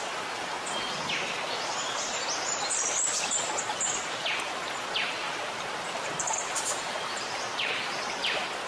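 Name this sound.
stream and birds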